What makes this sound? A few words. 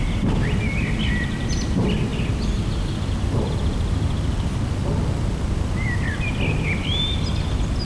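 knocking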